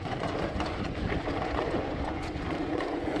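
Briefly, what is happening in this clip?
Rockrider mountain bike rolling over rocky singletrack: a steady rumble of the tyres on dirt and stones, with frequent small knocks and rattles from the bike over rough ground.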